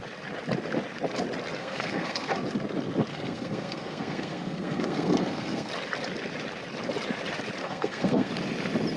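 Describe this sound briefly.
Mountain bike rolling fast down a rocky dirt trail: steady tyre noise on loose dirt and gravel with wind on the microphone, broken by frequent sharp knocks and rattles as the bike hits rocks.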